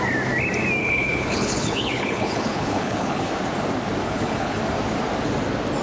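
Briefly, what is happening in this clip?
A steady, loud rushing noise.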